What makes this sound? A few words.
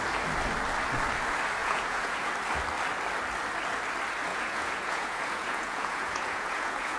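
applause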